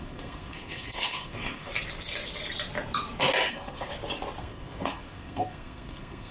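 Milk pouring from a carton into a plastic blender jar onto chopped fruit: a faint, splashy liquid trickle for about two seconds. A single sharp knock follows about three and a half seconds in, with a few light clicks after it.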